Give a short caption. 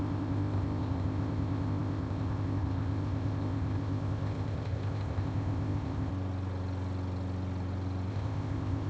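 Self-propelled walk-behind lawn mower engine running steadily at constant speed, its note shifting slightly a few times.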